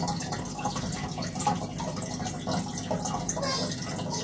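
Aquarium filter water trickling and bubbling, a steady wash of water with many small irregular drips and splashes.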